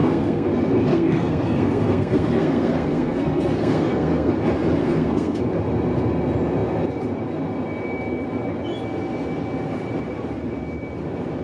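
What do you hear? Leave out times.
A 1928-type Milan tramcar running along street track, heard from inside the passenger saloon: a steady rumble of wheels on rails with constant rattling and clicking from the old car body, and a thin high steady tone through much of it.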